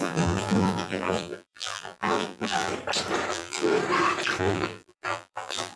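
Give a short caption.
A person chewing food close to the microphone, with irregular mouth clicks and short bursts of noise.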